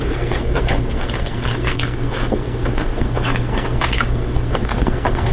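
Close-miked chewing of sauce-dipped king crab meat: irregular wet mouth clicks and smacks.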